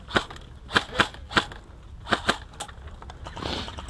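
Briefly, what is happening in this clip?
Airsoft rifles firing.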